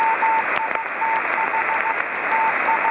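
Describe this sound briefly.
Morse code (CW) beacon of the VO-52 amateur radio satellite heard through a Yaesu FT-817 receiver.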